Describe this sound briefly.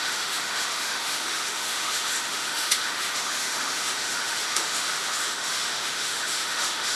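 Chicken thighs sizzling on a hot griddle pan.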